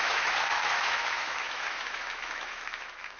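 Audience applauding, loud at first and then dying away over the second half.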